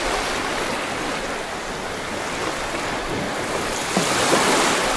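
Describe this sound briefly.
Ocean waves on a shore.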